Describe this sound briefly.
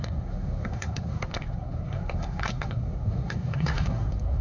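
Cabin sound of a 1975 Rolls-Royce Silver Shadow's V8 driving.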